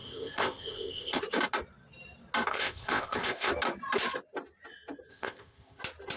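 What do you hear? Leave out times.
Small kitchen knife chopping a red onion against a tablecloth-covered surface: a long run of sharp taps in quick bursts with short pauses.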